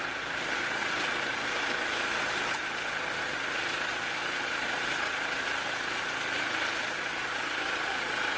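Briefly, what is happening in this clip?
Motorboat engine running steadily as the boat cruises across open water, with a constant drone and hiss.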